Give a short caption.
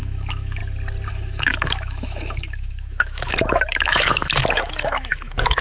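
Underwater sound picked up by a submerged camera: a steady low rumble with bubbling, gurgling and crackling water.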